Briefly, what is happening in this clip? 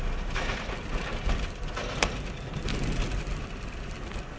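Car driving slowly up a steel loading ramp and along a ferry's car deck, heard from inside the car.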